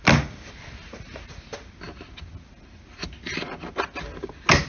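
Spring-loaded plastic latches on a Park Tool BX-3 rolling tool case being flipped. The loudest sounds are two sharp snaps, one just after the start and one near the end, with quieter plastic clicks and rattles in between.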